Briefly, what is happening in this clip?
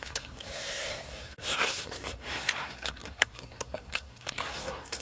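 Close-up food-handling sounds with many small clicks and crackles: a knife cutting into roasted pig head.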